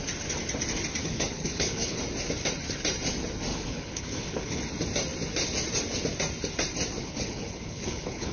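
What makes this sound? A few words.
train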